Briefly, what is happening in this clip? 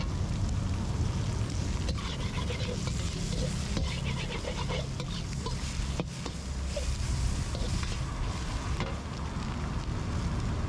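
Food sizzling in a hot wok as egg and pork are stir-fried, with a metal wok ladle scraping and clinking against the pan throughout.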